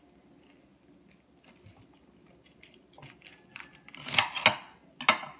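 A bunch of fresh kale leaves being handled and lifted from a plate, the crisp leaves rustling. Faint small ticks come first, then two short, loud rustles near the end.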